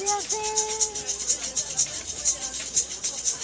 Av 2 Ote, Centro histórico de Puebla, Puebla, Pue., Mexique - Puebla - Mexique
Puebla - Mexique
Ambiance rue 5 de Mayo
Puebla, México, 21 September 2019, 12:00